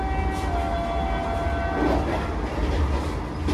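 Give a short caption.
Vande Bharat Express train running at speed: a steady low rumble with a few sharp clicks from the wheels.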